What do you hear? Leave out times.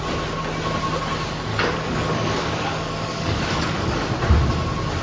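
Garbage truck running with a steady whine while its load of bagged trash slides out of the tipped body onto the tipping floor.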